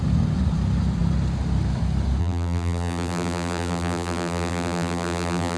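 A low rumble that fades over the first few seconds, then the steady rush of a fast-flowing river running over rocks.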